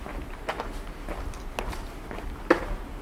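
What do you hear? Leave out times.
Footsteps walking at a steady pace on a paved stone street, a continuous run of light steps.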